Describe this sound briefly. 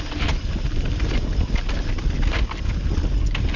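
Mountain bike riding down a dry dirt trail: a steady low rumble of tyres and wind on the microphone, with many scattered clicks and rattles from the bike over rough ground.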